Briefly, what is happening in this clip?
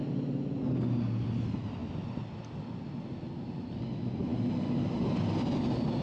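Street traffic.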